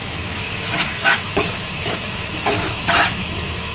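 Onions and spice powders frying in oil in a pan: a steady sizzle with the scrape of a wooden spatula stirring them, a few separate strokes.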